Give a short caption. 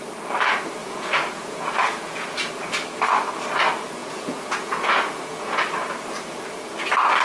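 A plastic ball-track cat toy rattling as a kitten bats the balls inside it: irregular plastic clacks and short rolling runs of a ball along the track.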